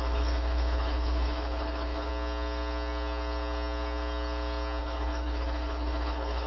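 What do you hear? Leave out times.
Steady electrical mains hum, a low buzz with a stack of higher steady tones above it, on an otherwise empty audio feed.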